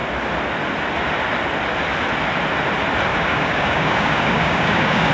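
Narrow-gauge steam tank locomotive approaching under steam, its exhaust an even rushing noise that grows slowly louder.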